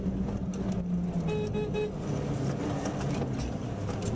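Rally car engine heard from inside the cabin, its note falling over the first few seconds and picking up again near the end. About one and a half seconds in, a horn-like tone toots three times in quick succession.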